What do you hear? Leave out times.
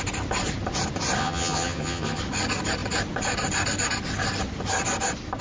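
Pencil scratching and rubbing across sketchbook paper in quick sketching strokes, with a few sharper taps of the lead on the page.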